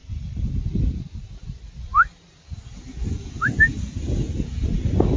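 A person whistling: one upward-sliding whistle about two seconds in, then a short rising two-note whistle about a second and a half later, over a low rumbling noise.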